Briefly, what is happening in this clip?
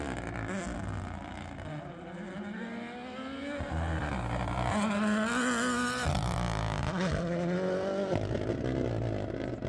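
Rally car at full throttle, its engine note climbing under acceleration and dropping sharply at each gear change.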